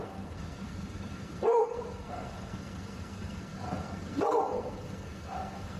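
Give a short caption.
Dog barking.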